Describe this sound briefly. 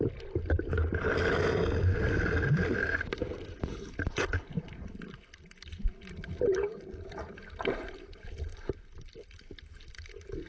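Underwater water noise picked up by a submerged GoPro.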